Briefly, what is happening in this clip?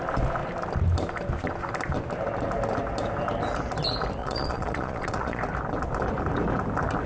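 Experimental sound collage: a steady low hum under dense clicking and crackling.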